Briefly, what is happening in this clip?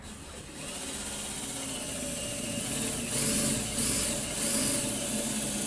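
Cordless drill running under load, drilling into the steel ramp.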